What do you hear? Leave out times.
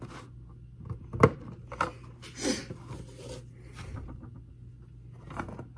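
Plastic toy playset pieces being handled and fitted together: scattered light clicks and knocks.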